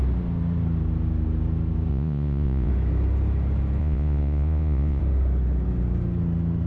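Can-Am Maverick X3 Turbo RR side-by-side's turbocharged three-cylinder engine running under way at a steady cruising speed, its note shifting slightly up and down with the throttle.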